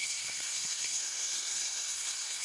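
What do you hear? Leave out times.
Corded angle grinder with a flap disc grinding rust off an iron pipe.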